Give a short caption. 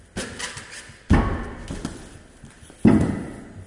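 Heavy atlas stones thudding onto a wooden platform and onto the floor, each impact loud and echoing in a large metal-clad shed.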